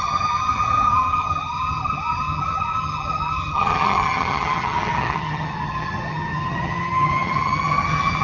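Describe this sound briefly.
Sirens of a 2018 Seagrave Marauder fire engine responding as it drives away.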